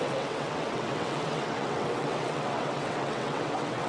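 Steady rush of churning sea water along a moving ship's side, where a rescue boat hanging from its davit is dragged through the foaming wash.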